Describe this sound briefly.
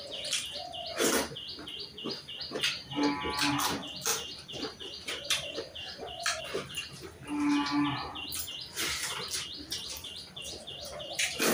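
Hand-eating sounds.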